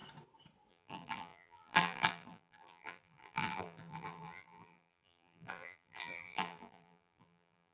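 Metal clanks and knocks from a 1958 Tonka pressed-steel toy pickup truck being handled, turned over and set down on a tabletop, in several bursts, the loudest about one and a half seconds in.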